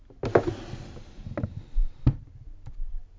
Sound effects > Objects / House appliances
Wooden Drawer 11
wooden, open, drawer